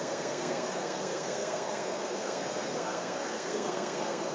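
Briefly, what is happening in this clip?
Radio-controlled model excavators and trucks at work: a steady high whine and hiss from their electric drives.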